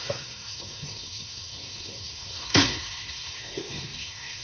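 Onions and chicken with freshly added chopped tomatoes frying in a steel pan, a faint steady sizzle. A single sharp knock a little under three seconds in.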